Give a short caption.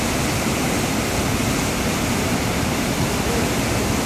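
Waterfall plunging over a rock face into a pool.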